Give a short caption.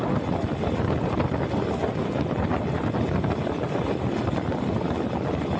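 Steady engine and road noise of a moving vehicle, ridden in the open air.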